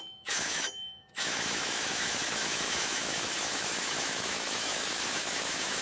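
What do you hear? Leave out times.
Small metal clicks and taps as the pulley bolts and the crank bolt with its washer are fitted by hand.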